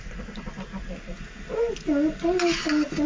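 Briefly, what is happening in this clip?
Steel kitchen tongs clinking against stainless-steel bowls and a plate as boiled eggs are lifted and set into bowls of noodles.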